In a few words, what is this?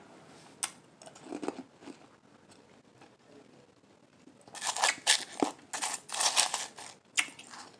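ice chewing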